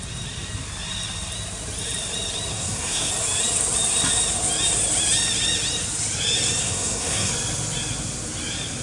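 Outdoor chorus of small wild animals: many short, repeated arching chirps over a steady high hiss that grows louder in the middle and then eases off.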